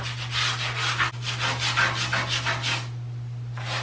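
Old toothbrush scrubbing grime off the edge of a bathtub where it meets the wall, in quick back-and-forth strokes that pause briefly near the end.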